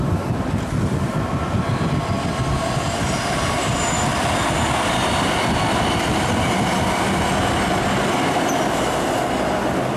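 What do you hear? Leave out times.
Electric commuter train running past on elevated track.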